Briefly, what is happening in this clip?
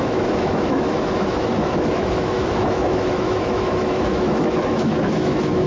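JR 213 series electric train running, heard from the gangway between two cars.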